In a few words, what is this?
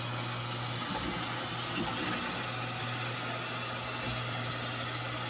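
skinning machine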